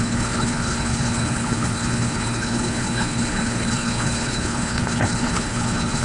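Steady, unchanging background hum and drone, like room machinery running, with a couple of faint clicks near the end from trading cards being handled.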